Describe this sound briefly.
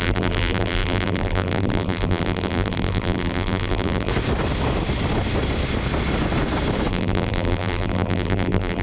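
Hero Xpulse 200's single-cylinder engine running steadily at riding speed, mixed with heavy wind rush over the rider's microphone.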